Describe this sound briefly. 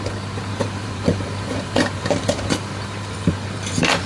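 Scattered small metallic clicks and taps as an LCD panel and its metal mounting frame are handled, about half a dozen in all.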